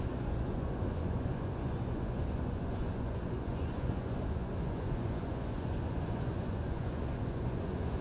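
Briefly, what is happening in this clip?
Wind buffeting the microphone over waves and surf in the inlet, with boat motors running.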